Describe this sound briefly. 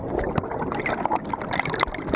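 Churning water and rushing bubbles heard from under water, loud and crackling, just after a person plunges into a lake.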